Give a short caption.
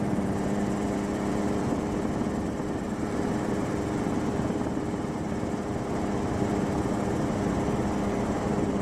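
Mosquito ultralight helicopter's engine and rotor running steadily in flight, heard from on board as a steady drone.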